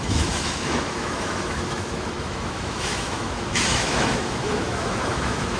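Ice rattling as it is scooped out of a cooler and shaken into a plastic bag, in a few noisy surges, the loudest from about two and a half to four seconds in, over a steady rushing noise.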